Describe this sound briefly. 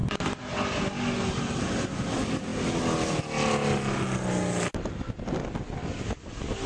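ARCA stock car's V8 engine running at speed around a short oval track, its pitch rising and falling as it goes through the turn.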